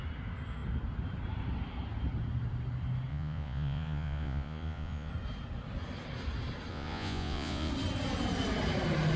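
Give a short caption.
Steady road traffic rumble and hiss.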